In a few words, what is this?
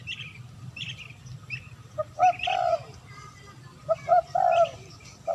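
dove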